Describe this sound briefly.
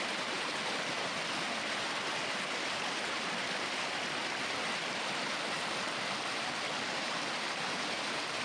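Overflow water from a reservoir's spillway rushing steadily over rock ledges and churning through a rocky channel as white water.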